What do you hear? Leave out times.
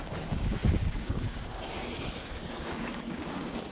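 Mountain bike riding down a dirt trail: wind buffeting the microphone over the rumble of knobby tyres on packed dirt and rock, with scattered knocks and rattles from the bike over bumps.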